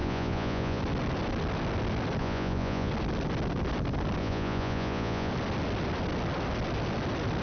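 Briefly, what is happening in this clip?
Loud, unbroken rush of wind buffeting the microphone of a moving motorcycle, mixed with the motorcycle's engine and road noise.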